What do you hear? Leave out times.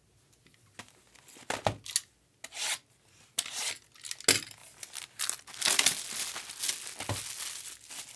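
Wrapping on Bowman Jumbo baseball-card boxes and packs being torn and crinkled as they are opened, in bouts of rustling, with scattered sharp knocks and taps from the boxes being handled.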